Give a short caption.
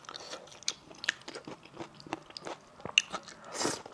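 Close-miked chewing of spicy stir-fried rice noodles: a steady run of short wet mouth clicks.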